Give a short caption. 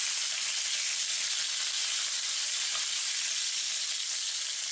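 Food frying in hot oil in a pan.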